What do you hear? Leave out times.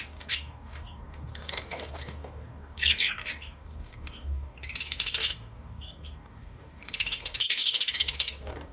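Budgerigars chattering.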